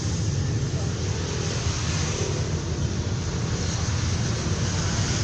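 Steady, unbroken rumble and hiss, heaviest in the low end, with no clear pitch or rhythm.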